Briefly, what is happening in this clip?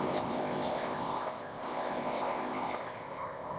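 CrossCountry Voyager diesel multiple unit passing through the station at speed.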